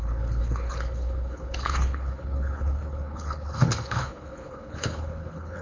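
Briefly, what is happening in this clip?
Knife and fork carving a roast chicken on a wooden cutting board: the blade cutting through the meat, with several sharp clicks of the knife and fork against the board, over a low rumble.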